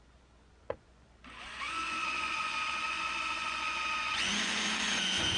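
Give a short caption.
Cordless drill driving a titanium-coated HSS step drill bit through laminate board, in several short runs with pauses between.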